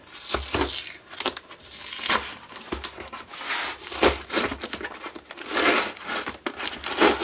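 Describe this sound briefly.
Brown packing tape being peeled and torn off a cardboard box in irregular ripping strokes, with the torn tape crinkling as it is crumpled.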